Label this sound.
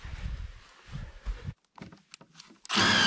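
impact driver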